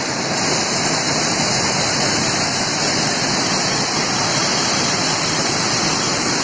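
Steady rush of water pouring over a low river weir.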